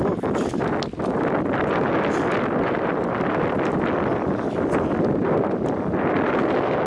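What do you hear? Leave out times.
Wind buffeting the microphone.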